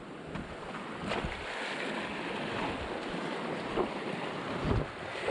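Steady rush of a stream's water close to the microphone, with a few sharp knocks about a second in and again near the end.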